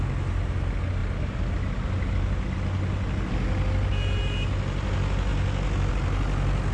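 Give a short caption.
Zetor tractor diesel engines running steadily as tractors drive past one after another, a heavy low engine drone.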